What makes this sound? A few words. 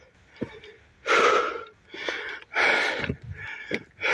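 breathing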